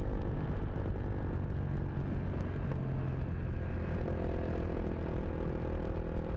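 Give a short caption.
KTM RC single-cylinder sport bike cruising at steady speed, its engine note mixed with a loud, steady wind and road rumble on the bike-mounted camera's microphone.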